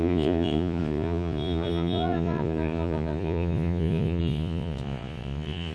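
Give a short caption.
Roadside traffic noise with vehicle engines running close by and people's voices talking over it.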